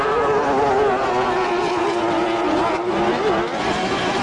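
Long-tail racing boat's engine running at high revs, its pitch wavering and sagging slightly for a few seconds before picking up again.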